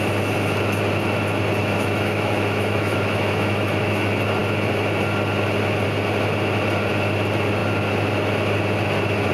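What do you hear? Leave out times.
Steady drone of a tractor's diesel engine pulling a chaser bin beside a working combine harvester, with a strong constant low hum and no change in pitch.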